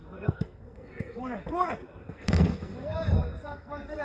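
A ball struck hard on a training pitch: one loud, sharp thump about two and a half seconds in, with a smaller knock near the start. Short voice calls come just before and after the thump.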